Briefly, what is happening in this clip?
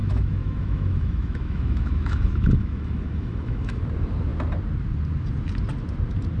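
Scattered small clicks and light metallic taps as screws are picked out by hand and fitted back into a truck's headlamp housing, over a steady low rumble.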